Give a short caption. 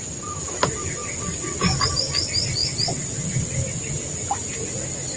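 Riverside ambience: a steady high insect drone.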